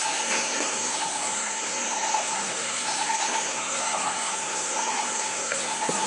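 Outdoor forest ambience: a steady high-pitched insect drone, with a short mid-pitched note repeating about once a second and a few faint clicks.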